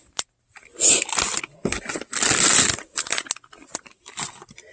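Crinkling of a clear plastic toy bag and rustling of packaged items as a hand rummages through a drawer, in irregular bursts that are busiest in the middle.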